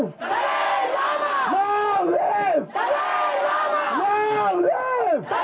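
Protest crowd chanting a slogan in unison, led by a man shouting through a microphone and loudspeaker. The chant comes in loud shouted phrases about every two and a half seconds, with short breaks between them.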